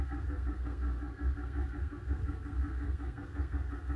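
A steady low hum of a small motor, with a fast, even flutter.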